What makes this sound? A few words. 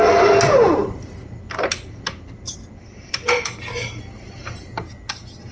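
stand mixer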